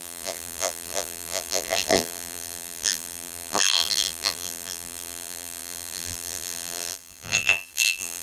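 TWSBI fountain pen nib making short scratchy strokes on sketchbook paper, a few ticks a second, then a single sharp clink of hard objects about three and a half seconds in and a few soft knocks near the end.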